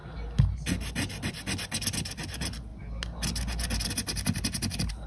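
Scratchcard being scratched with a handheld scratcher tool: quick back-and-forth scraping strokes rubbing off the silver coating, in two runs with a short pause between.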